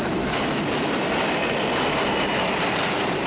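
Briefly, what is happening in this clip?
New York City subway train pulling into an underground station platform: a loud, steady rumble of steel wheels running on the rails.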